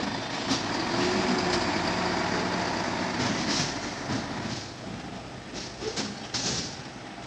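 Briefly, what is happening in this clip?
Faun Variopress rear-loading garbage truck at work: engine and hydraulics running.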